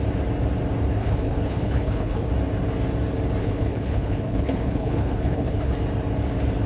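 Steady low mechanical hum of a running machine, with a constant tone over a low rumble, and a light click near the end.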